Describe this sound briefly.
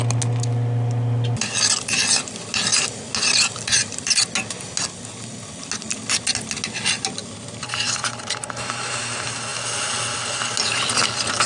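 A spoon stirring thick rice congee in a pot, scraping and clinking against the pot's sides with many quick taps. Later come sharper, separate clinks as the congee is scooped and served into a bowl.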